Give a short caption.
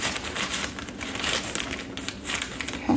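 Plastic zip-top freezer bag crinkling and rustling as brown sugar is scooped out of it with a tablespoon.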